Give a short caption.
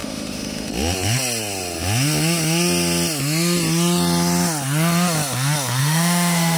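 Two-stroke Stihl chainsaw idling.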